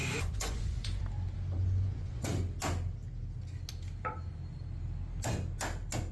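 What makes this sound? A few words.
angle grinder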